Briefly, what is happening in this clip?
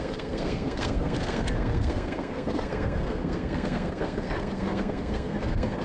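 Off-road bike riding over a rough dirt trail: tyres on loose ground and a constant rattle and clatter of the bike over bumps.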